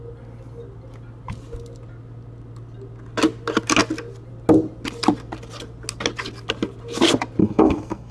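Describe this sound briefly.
Hands opening a cardboard hockey card box.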